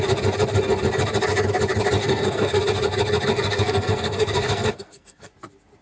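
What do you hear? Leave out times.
Flat hand file scraping back and forth across the steel head of an antique railroad hammer clamped in a vise, in a steady run of rapid strokes.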